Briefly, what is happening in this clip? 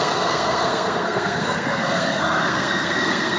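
LPG gas burner with a 45 mm nozzle firing steadily into a stacked-brick forge: a loud, even rush of flame that does not change, as the forge brings a steel crucible of aluminium up to pouring temperature.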